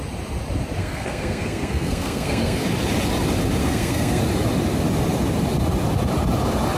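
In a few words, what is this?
ocean waves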